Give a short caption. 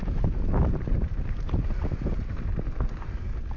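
A mountain bike descending a rough, rocky trail: constant wind noise on the action camera's microphone, with tyre noise and the bike rattling and knocking over the rough ground.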